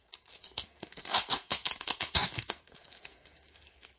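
Clear plastic wrapping crinkling and tearing as it is pulled open by hand, in several rustling bursts over the first three seconds, then quieter handling of the package.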